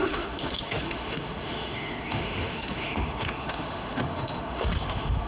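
Handling and movement noises: scattered light clinks and knocks, with louder thumps about five seconds in and again just before the end.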